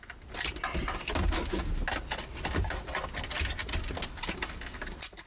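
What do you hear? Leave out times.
Plastic clicking, tapping and scraping as a car's heater control unit is slid into its opening in the dash and pressed home.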